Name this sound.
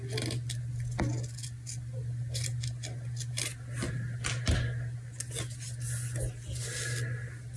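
scissors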